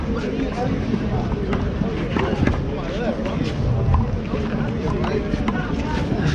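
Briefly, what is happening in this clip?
Indistinct voices of several people talking at a distance, over a steady low outdoor rumble, with scattered short sharp taps.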